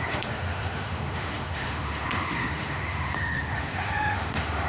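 A rooster crowing in the background, with a few sharp clicks from a blade cutting open a cardboard box; the loudest clicks come a little past two seconds in and near the end.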